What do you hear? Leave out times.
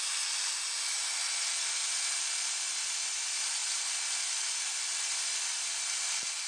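Electric hand drill running steadily with a whine, spinning a Scotch-Brite abrasive pad against a metal padlock.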